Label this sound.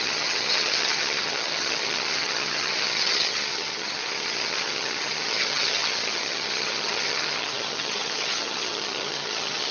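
fountain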